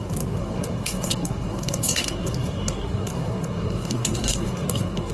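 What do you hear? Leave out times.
Plastic candy wrappers and small candy boxes being handled and crinkled by hand.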